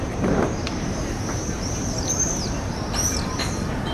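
Birds calling overhead with many short, high, arching chirps in quick succession, over a steady background of town ambience.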